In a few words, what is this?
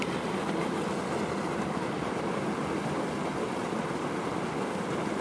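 stream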